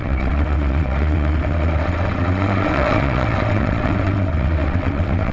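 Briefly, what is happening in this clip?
Racing kart engine heard from on board, running hard around a dirt oval.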